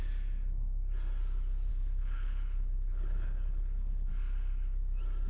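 A person breathing hard, about one breath a second, over a steady low rumble.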